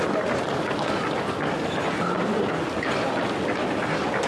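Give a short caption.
Footsteps of many runners on asphalt as a pack passes, a dense, irregular patter of quick steps.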